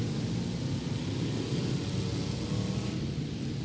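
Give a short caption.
Many stock V8 demolition derby cars running and revving together in a loud, steady engine din.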